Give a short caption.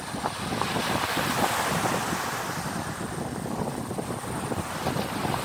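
Wind buffeting the microphone, with low gusty rumbles, over the wash of small waves breaking and running up the beach.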